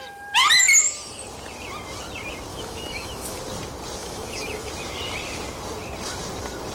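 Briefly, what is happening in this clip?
An animal call.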